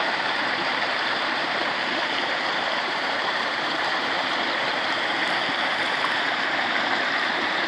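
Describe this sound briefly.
Mountain creek swollen with snowmelt rushing and splashing over boulders and small cascades, a steady rush of water.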